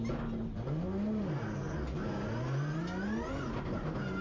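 2JZ straight-six engine of a drift car, heard from inside the cockpit, revving up and down several times on track, with a long climb in revs in the second half.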